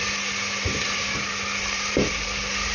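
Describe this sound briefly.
Sliced onions sizzling as they brown in hot olive oil on high heat in a stainless steel pot, stirred with a wooden spatula that knocks against the pot a few times.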